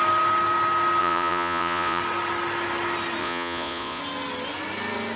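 Makita biscuit joiner switched on: its motor whine rises quickly and settles into a steady high whine. Past the middle the pitch sags and wavers as the blade plunges into the wood to cut a biscuit slot, then climbs again near the end. A steady hiss from the attached dust extractor runs underneath.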